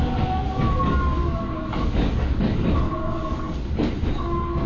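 Hokuso Railway Type 9100 electric train running, heard from inside the car: a steady low rumble with flat whining tones that change pitch every second or so, and irregular sharp clicks as the wheels pass over rail joints.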